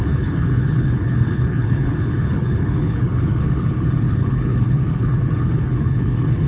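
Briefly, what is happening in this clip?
Steady cabin noise inside a Boeing 757-200 airliner: a loud, even low rumble of engines and airflow with a few faint steady tones above it.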